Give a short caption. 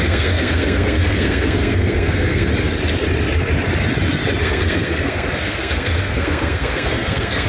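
Loaded double-stack intermodal well cars of a long freight train rolling past.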